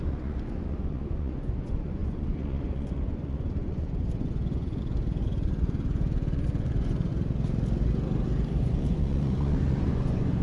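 City street traffic: car and motor scooter engines and tyre noise as a steady low rumble, growing a little louder in the second half.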